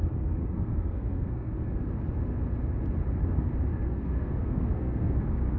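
Steady low rumbling background noise, even and unbroken, with its weight in the deep bass.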